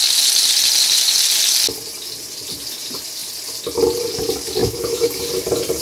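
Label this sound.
frying pan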